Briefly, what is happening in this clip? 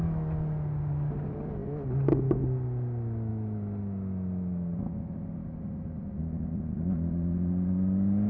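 BMW S 1000 XR's inline-four engine through a Cobra slip-on exhaust with the dB killer removed, being ridden: the revs climb and fall several times.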